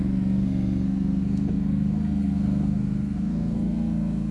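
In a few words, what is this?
quad bike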